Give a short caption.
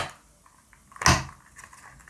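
Hard plastic housing of an Arzum Ironmix hand blender clicking and knocking as its shell pieces are pressed and fitted together by hand.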